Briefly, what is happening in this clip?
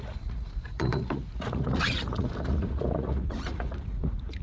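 Knocks, thumps and rustling as a 15 ft Nova Craft Prospector canoe is boarded from a rocky shore, the paddle and the paddler's weight knocking against the hull, about five sharp knocks in all, over a low rumble.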